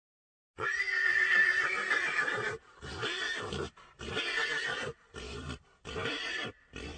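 An animal calling: one long pitched call of about two seconds, then five shorter calls in quick succession.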